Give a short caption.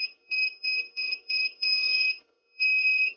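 Small lost-model alarm buzzer on an RC model, switched on from the transmitter, beeping loudly in short, high beeps that come in irregular runs of several at a time.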